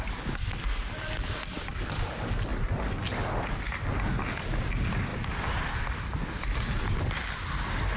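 Ice hockey skate blades scraping the ice and a stick clicking against the puck as the skater carries it up the ice, with a steady low rumble of moving air on the helmet-mounted camera's microphone.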